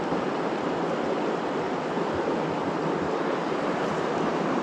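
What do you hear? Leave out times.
Steady rush of a rocky mountain river flowing over boulders and small rapids, with a few faint clicks.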